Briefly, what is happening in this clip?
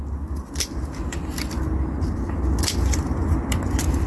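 Bypass secateurs snipping through the dry, woody stems of a hardy fuchsia: four or five sharp snips at irregular intervals, over a low steady rumble.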